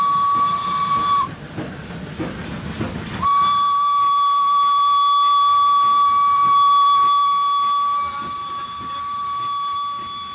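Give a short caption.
Steam whistle of WP-class 4-6-2 steam locomotive No. 7161, heard from inside its cab. It is sounded in two long blasts on one steady high note.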